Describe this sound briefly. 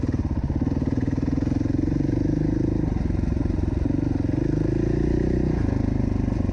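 Four-stroke single-cylinder engine of a KTM EXC-F enduro dirt bike, loud and up close, revving up and down constantly as the throttle is opened and closed while riding.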